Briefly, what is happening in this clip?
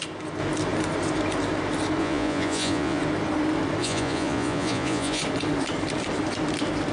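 Thin printed card of a paper-craft model handled and folded by fingers: scattered crisp clicks and crinkles over a steady background hiss.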